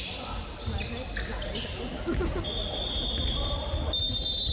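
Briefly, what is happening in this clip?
Basketball play in a large sports hall: a ball bouncing on the hardwood court with repeated thuds, players' shoes and calls echoing around the hall.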